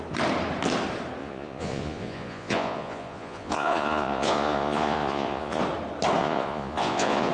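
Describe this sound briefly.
Padel rally.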